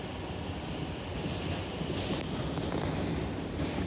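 Steady running noise inside an R142 subway car in motion: a constant rumble and rush from the wheels and rails, with a couple of short sharp clicks past the halfway point.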